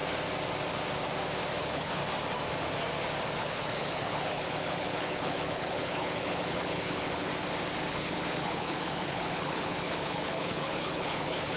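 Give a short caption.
Ice plant refrigeration machinery running steadily: a constant machine hum with several held tones over an even rushing noise, unchanging throughout.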